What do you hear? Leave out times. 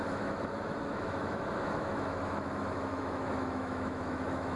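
A heavy vehicle's engine drone with tyre and wind rush, heard from on board while driving.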